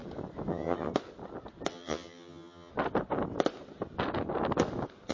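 Fireworks going off: sharp bangs at irregular intervals, with a dense run of crackling pops about three to five seconds in.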